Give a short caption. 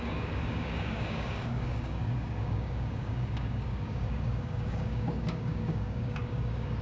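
Semi tractor's diesel engine idling steadily.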